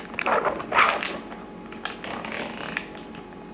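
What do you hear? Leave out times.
Knife cutting a block of feta cheese into cubes inside its plastic container: soft, irregular taps and short scrapes of the blade through the cheese and against the plastic.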